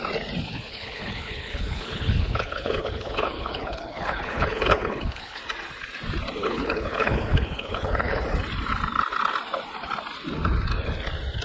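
Wind buffeting the microphone as a Giant Reign E+ electric mountain bike rolls down a dirt trail, with knobby tyres rumbling and the bike rattling. The low rumble surges and eases in waves.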